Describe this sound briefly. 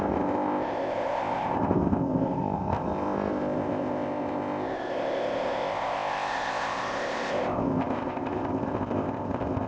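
Porsche sports car's engine heard from inside the cabin.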